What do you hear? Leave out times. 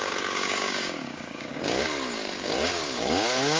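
STIHL MS381 two-stroke chainsaw cutting through a fallen sengon log at high throttle.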